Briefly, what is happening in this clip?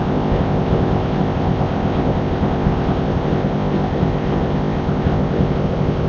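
Steady cabin noise of a car driving at motorway speed.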